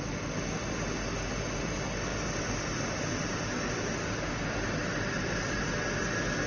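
Steady hiss of hydraulic oil being bled slowly out of the pressurized accumulator circuit through a drain valve, as the system pressure falls.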